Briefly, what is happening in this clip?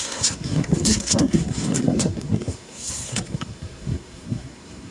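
Tape measure being pulled out and laid across a boat's hard top.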